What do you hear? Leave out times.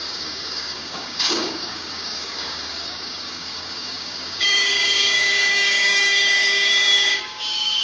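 Vehicle horn honking.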